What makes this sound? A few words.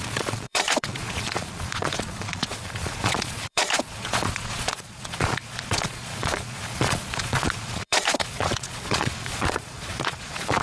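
clicks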